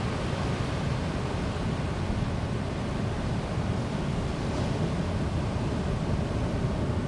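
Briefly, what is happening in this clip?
Ocean surf breaking on a beach: a steady wash of rolling waves.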